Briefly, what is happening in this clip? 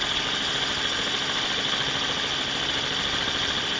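Steady whine and hum of a camera drone's motors and propellers in hovering flight, the pitch holding level throughout.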